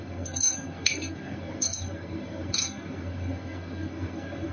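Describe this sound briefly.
A spoon clinking and scraping against a small bowl as beaten egg is scraped out into a frying pan: a string of sharp, irregularly spaced clinks.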